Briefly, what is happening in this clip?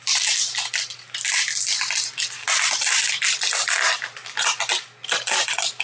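Plastic-foil trading card pack wrappers crinkling and tearing as baseball card packs are opened, in irregular crackly bursts with short pauses.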